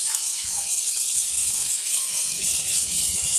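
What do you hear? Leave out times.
Steady, high-pitched insect chorus, a continuous shrill hiss from the forest.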